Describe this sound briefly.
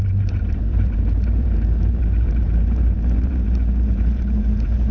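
Snowmobile engine running steadily while the sled rides along a packed snow trail.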